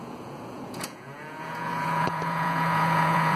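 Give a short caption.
Sansui mini system's cassette deck transport running.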